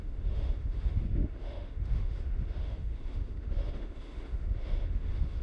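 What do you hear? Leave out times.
Wind buffeting the camera microphone on a mountain bike descending a dirt trail, over the steady rumble and rattle of the bike rolling over rough ground.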